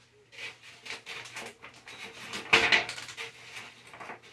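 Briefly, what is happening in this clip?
Kitchen handling sounds.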